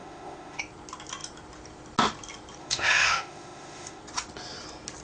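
A stemmed wine glass set down on the table with one sharp knock a little over two seconds in, followed about a second later by a short noisy burst, with a few small clicks and taps around them.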